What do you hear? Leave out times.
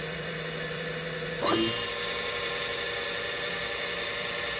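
FANUC motor spinning on a test bench under a repaired amplifier, a steady electric whine with several high tones.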